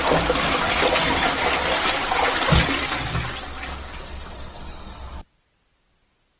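Rushing water, fading from about three and a half seconds in and cut off abruptly about a second and a half later, leaving dead silence.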